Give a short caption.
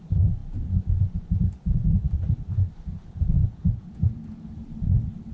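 Low, irregular rumbling thumps of wind buffeting the microphone.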